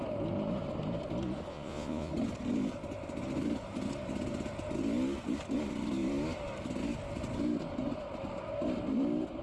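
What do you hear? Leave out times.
Dirt bike engines running over rough trail, the throttle blipped up and down in many short rev bursts over a steady engine note.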